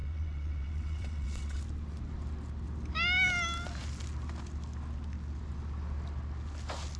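A cat meows once, a single call of just under a second about two and a half seconds in, rising in pitch and then holding. A steady low rumble runs underneath.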